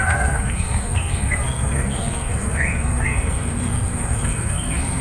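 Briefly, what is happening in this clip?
Village outdoor ambience: a steady high-pitched insect drone runs throughout, with scattered short bird chirps.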